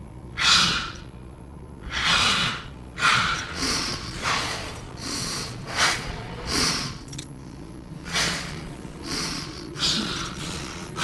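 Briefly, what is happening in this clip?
A woman's frightened breaths and gasps through the nose with a hand clamped over her mouth.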